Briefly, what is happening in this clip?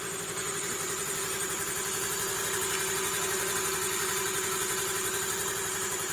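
A steady engine-like running sound with fast, even low pulsing, like an idling engine, and a steady high tone above it.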